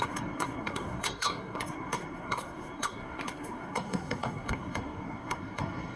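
A utensil clinking and scraping against a small container as melted butter is scraped out into a bowl of flour: about fifteen sharp, irregular clinks, the loudest pair about a second in.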